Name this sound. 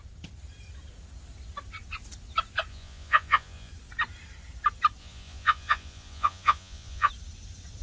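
chick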